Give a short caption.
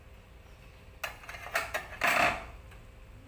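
Kitchenware clattering.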